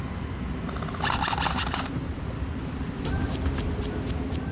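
Airsoft rifle shots: a quick string of about five sharp cracks, a little over a second in, over a steady background hiss.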